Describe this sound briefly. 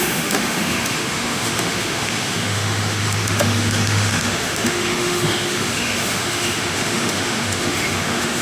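Sparse faint clicks and taps of plastic action-figure parts and a clear plastic effect piece being handled and pushed together, over a faint steady outdoor background.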